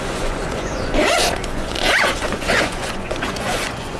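A zipper, likely on a scripture case, pulled open in two quick strokes about a second apart, the second louder, with light rustling after.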